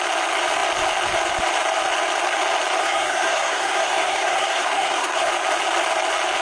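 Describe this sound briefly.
Steady hiss of analog television static: an even white noise, bright and thin, with little bass.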